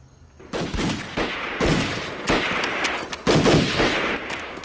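Sudden gunfire starting just under a second in: many shots in quick succession, coming in clustered bursts.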